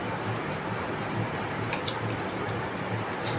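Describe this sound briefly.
Chow mein noodles being chewed and slurped, wet and squishy, with chopsticks clicking against the plates several times.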